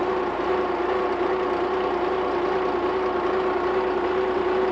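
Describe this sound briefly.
Diesel engine of a 20-ton hydraulic mobile crane running steadily while the crane lowers a suspended load.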